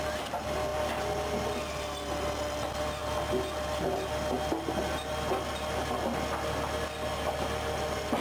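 Firewood saw-splitter machine running with a steady hum while its blade cuts through logs fed by hand. A sharp knock sounds near the end.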